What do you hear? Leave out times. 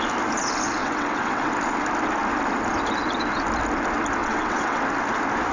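Steady outdoor background noise with a few short bird chirps.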